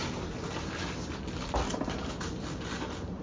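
Plastic bags and foil crinkling as food is rummaged through in an open refrigerator, with a light knock at the start and another about one and a half seconds in.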